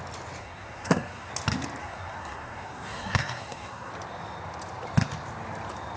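Rattan swords striking shields and armour in SCA armoured sparring: about five sharp, separate knocks spaced irregularly, with near quiet between them.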